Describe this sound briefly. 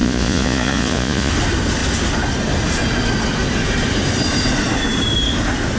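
CN freight train of double-stack container well cars rolling past at close range: a loud, steady rumble of steel wheels on rail with a few thin, high wheel squeals.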